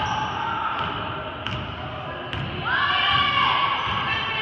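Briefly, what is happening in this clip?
Basketball dribbled on a gym's hardwood floor, with players and spectators calling out in the echoing hall.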